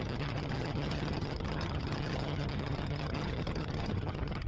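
Road and wind noise of a car travelling at speed on a highway, heard from inside the car: a steady low rumble and rush, with some wind buffeting the microphone.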